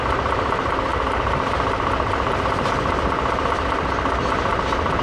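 Diesel locomotive engine running steadily at low revs, a loud, even throb with a fast regular beat.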